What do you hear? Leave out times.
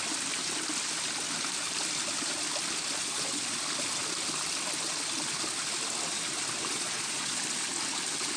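Small waterfall running low, its thin flow splashing down a layered rock face in a steady hiss.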